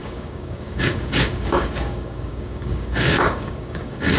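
Chef's knife dicing a red onion on a plastic cutting board: scattered light knife taps against the board in small clusters, the loudest a little past three seconds in and near the end.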